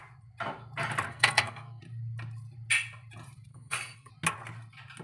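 Scattered small clicks, taps and rattles of a plastic wire connector and its wiring being worked loose at a refrigerator's finned evaporator coil, as the defrost sensor is unplugged for replacement, over a low steady hum.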